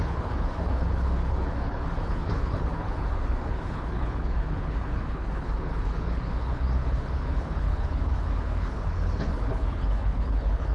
all the mornings of the ... - apr 10 2013 wed